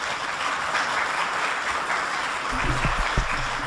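Audience applauding steadily, tapering off near the end, with a few low thumps about three seconds in.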